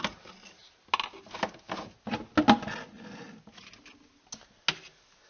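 Plastic spray bottles being put back and shifted on a cupboard shelf, knocking against each other and the shelf: a string of clatters and knocks, the loudest about two and a half seconds in, with one more sharp knock about four and a half seconds in.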